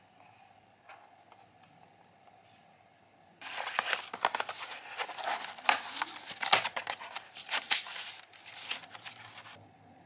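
A thin cardboard carton being torn open by hand, a dense crackly tearing and crinkling. It starts abruptly about three seconds in and stops about a second before the end.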